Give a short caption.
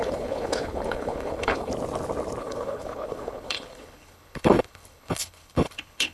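A small pot of beef and sauce simmering, a steady bubbling in two long stretches, broken by a short high hiss in between.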